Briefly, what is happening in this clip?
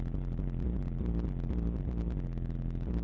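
Two 15-inch Rockford Fosgate Power Punch PWR-415 subwoofers in a ported enclosure playing loud, long 808 bass notes that step between pitches, heard from inside the car. A rattling buzz rides along from the car's two blown 6x8 speakers.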